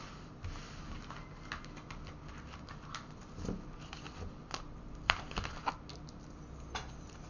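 Tarot cards being slid together and gathered up off a cloth-covered table: soft rustling and scraping with scattered light taps, and a few sharper clicks in the second half.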